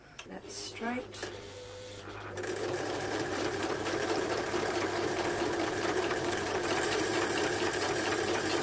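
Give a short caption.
Electric sewing machine stitching paper pages into an envelope journal signature.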